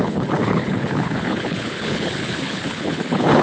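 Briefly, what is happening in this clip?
Wind rushing over the microphone.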